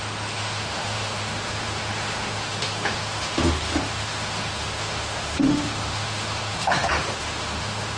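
Masala frying in a cooking pan with a steady low sizzle as ground spices are added, and several sharp knocks of a spoon against the pan, the loudest a little past halfway.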